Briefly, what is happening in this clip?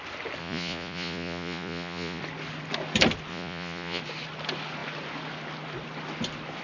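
Small fishing boat on the water.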